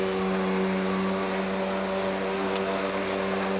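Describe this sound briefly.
A personal watercraft's two-stroke engine.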